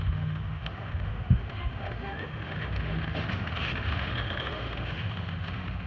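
Hard plastic wheels of a child's big-wheel trike rolling and scraping over asphalt, a steady gritty noise that grows louder about halfway through as the trike circles closer, with one brief knock about one and a half seconds in.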